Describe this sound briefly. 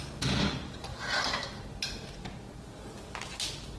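Manual impulse bag sealer with a PFS-200C label.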